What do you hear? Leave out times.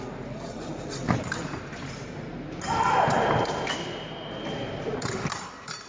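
Épée blades clicking and ringing against each other and fencers' feet thudding on the piste during a bout, over chatter in a large hall.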